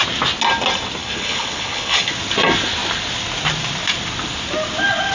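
A metal pot lid and a steaming cooking pot being handled: a few sharp clinks and knocks of metal on metal. A steady high tone starts near the end.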